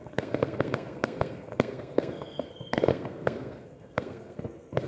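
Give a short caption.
Aerial fireworks going off without a break: a dense, rapid run of bangs and crackling pops, with a few brief whistles among them.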